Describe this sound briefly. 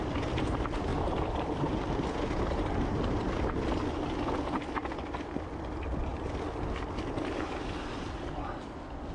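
Mountain bike rolling over a gravel forest trail: tyres crunching on loose stones, the bike rattling with many small clicks, and wind buffeting the camera microphone with a steady rumble and hum.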